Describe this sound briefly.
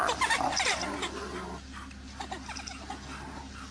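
Spotted hyena and African wild dogs clashing.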